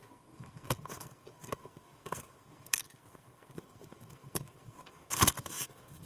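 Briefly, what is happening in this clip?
Sprue cutters snipping small plastic parts off a plastic model kit sprue: a series of short, sharp, irregularly spaced clicks, about ten louder snips among lighter handling ticks.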